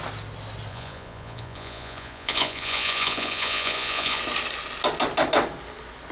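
Wine sizzling as it reduces at very high heat in a saucepan on a barbecue side burner, deglazing the pan: the alcohol is boiling off. The sizzle swells loud about two seconds in, and near the end a few quick clinks of a utensil against the pot follow.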